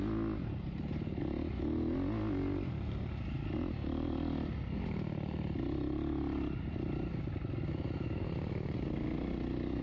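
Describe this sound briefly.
Off-road dirt bike engine running steadily loud on a trail ride, its revs rising and falling with the throttle, with short knocks and rattles mixed in.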